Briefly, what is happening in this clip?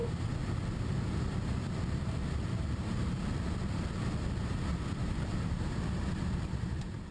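The B-25 Mitchell's twin Wright R-2600 radial engines running steadily, heard from inside the cockpit as a dense, low drone.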